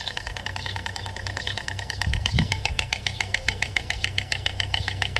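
White stork bill-clattering: a rapid, even run of sharp clacks as the bird snaps its mandibles together. This clattering ('crotoreo') stands in for a call, since the white stork is otherwise almost voiceless.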